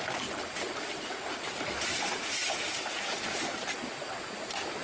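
Water splashing in three short bursts, over a steady hiss of running water.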